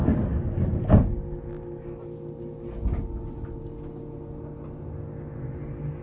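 Yamaman Yukarigaoka Line people-mover car standing at a station with its onboard equipment humming steadily. A noisy rush dies away, then the doors shut with a sharp thump about half a second in, the loudest sound, followed by a smaller knock about two seconds later.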